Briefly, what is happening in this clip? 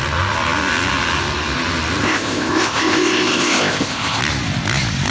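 Several motocross dirt bike engines running and revving on a dirt track, their pitch rising and falling with the throttle, with scattered sharp crackles.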